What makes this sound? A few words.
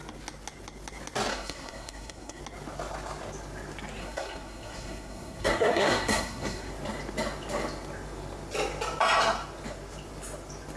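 kitchen utensils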